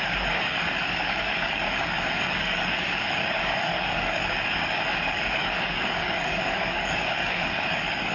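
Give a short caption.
Steady wind and road noise from an action camera mounted on a vehicle cruising at highway speed, a constant rushing with no change in pace.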